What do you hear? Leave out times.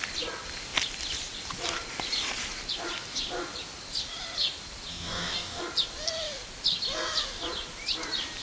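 Birds chirping with many short, repeated calls over a steady hiss.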